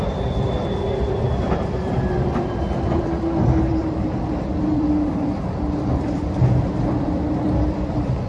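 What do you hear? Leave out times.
Airport people-mover train running.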